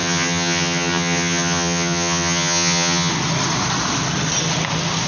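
A steady low mechanical hum over constant street and yard noise.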